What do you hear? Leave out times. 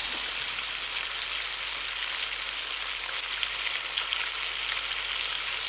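Carp head frying in hot oil in a pan: a steady sizzle with scattered small crackles.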